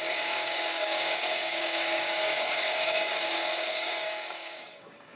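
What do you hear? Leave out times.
A masonry wet saw cuts through a concrete paver with a loud, steady grinding hiss over a steady motor hum.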